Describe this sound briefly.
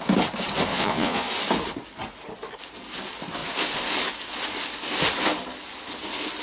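A boxed PC case being unpacked: cardboard and packing scraping and rustling.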